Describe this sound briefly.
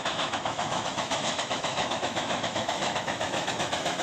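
Steam locomotive working hard as it approaches and passes, a fast, even beat of exhaust chuffs over steam hiss.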